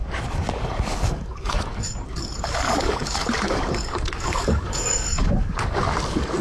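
Water lapping and splashing against a small fishing boat's hull, with irregular knocks and clatter on board.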